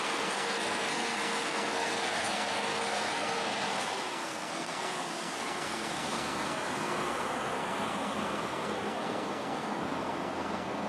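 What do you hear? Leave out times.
Heavy-haulage prime movers' diesel engines and their many tyres passing close while hauling an oversize load on multi-axle trailers: loud, steady engine and road noise with a held engine tone.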